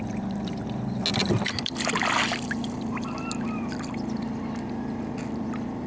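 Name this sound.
fish splash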